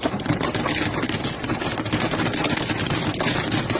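Heavy rain and hail pelting a car's roof and windshield, heard from inside the car: a dense, unbroken clatter of many small hits over a steady low rumble of the moving car.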